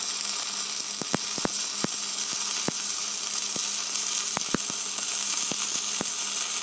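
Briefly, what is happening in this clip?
Stick-welding arc burning a low-hydrogen electrode at about 70 amps on a capping run: a steady crackling sizzle, broken by scattered sharp pops.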